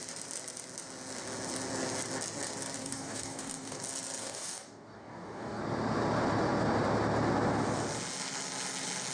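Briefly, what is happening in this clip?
MIG welding arc crackling and buzzing in a run of separate welds, each starting and stopping, some with a steady high hiss.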